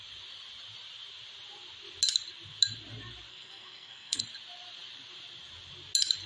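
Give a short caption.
A glass bowl clinking.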